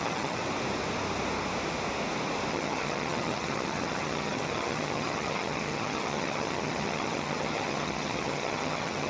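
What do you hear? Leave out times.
Shallow river current running over a gravel bed, a steady, unbroken rush of water.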